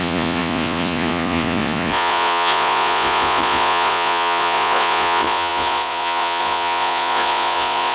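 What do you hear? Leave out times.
Soft rustling of cotton fabric being smoothed and pinned by hand, with a few faint clicks of straight pins.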